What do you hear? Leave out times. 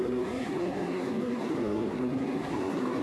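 A field of winged dirt sprint cars running laps. Their V8 engines overlap and rise and fall in pitch as the cars pass and work through the turns.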